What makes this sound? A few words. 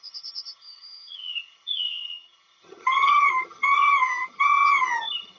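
squirrel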